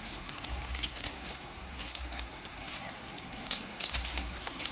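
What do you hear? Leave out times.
Small clear plastic bags crinkling and rustling as they are handled, in irregular short crackles.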